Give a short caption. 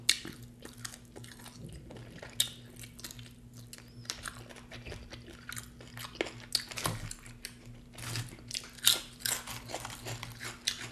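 Close-up biting and chewing of crispy KFC fried chicken dipped in hot sauce, with repeated sharp crunches throughout.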